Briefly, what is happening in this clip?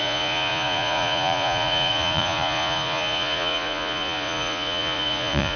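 Steady rush of compressed air feeding a homemade snorkel smoke tester through an air hose.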